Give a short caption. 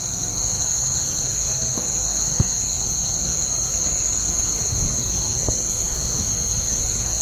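Steady chorus of insects, cricket-like, trilling in an unbroken high band.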